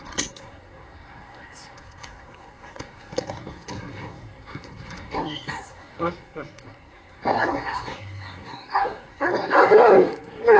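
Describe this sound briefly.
Large Kangal-type shepherd dog on a chain, vocalising in irregular bouts of barks and whines.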